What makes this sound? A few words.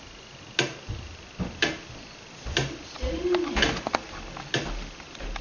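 clock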